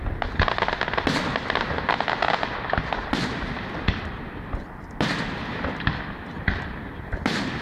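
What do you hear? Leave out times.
Fireworks display: a steady run of sharp bangs from aerial shells launching and bursting, over stretches of dense crackling.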